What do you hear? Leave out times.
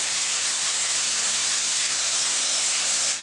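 Waterfall rushing.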